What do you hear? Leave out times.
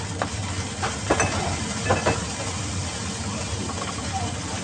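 Chopped garlic sizzling in hot oil in a nonstick frying pan.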